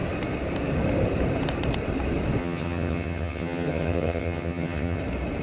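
Mountain bike rolling down a dirt trail, recorded on a bike-mounted action camera: steady rumble of tyres and wind on the microphone, with a couple of sharp clicks from the bike a little over one and a half seconds in.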